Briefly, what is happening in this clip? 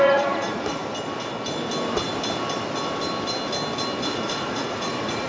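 Air horn of an approaching EMD FL9 locomotive.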